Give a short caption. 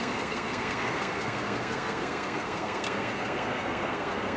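A 1948 Chevrolet pickup's straight-six engine idling steadily.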